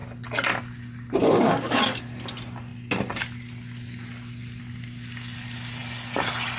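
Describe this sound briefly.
Metal tools clinking and scraping against an aluminium pan of liquid nitrogen while a lump of frozen gasoline is poked and lifted.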